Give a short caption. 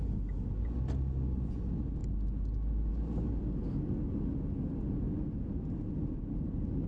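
Car running on town streets, heard from inside the cabin: a steady low engine and road rumble.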